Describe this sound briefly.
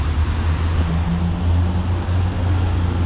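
Street traffic on wet roads: cars passing with engine rumble and tyre hiss on wet asphalt, swelling and fading several times over a steady background wash.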